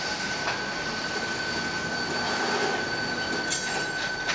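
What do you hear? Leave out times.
Norfolk Southern freight train of boxcars and tank cars rolling past, its wheels running with a steady high-pitched squeal.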